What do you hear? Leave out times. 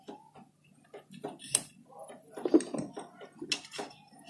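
Scattered light metallic clicks and taps of small steel parts being handled, with a few sharper clicks among them, as rocker arms and rocker shafts are slid by hand into a Suzuki Hayate motorcycle cylinder head.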